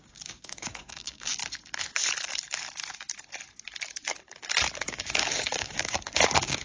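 Foil wrapper of a 1993 Donruss baseball card pack crinkling and tearing as it is ripped open by hand. A dense crackle, loudest about two seconds in and again near the end.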